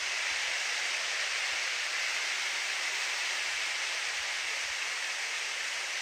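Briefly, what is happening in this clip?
Muddy rainwater runoff rushing down a small rocky arroyo.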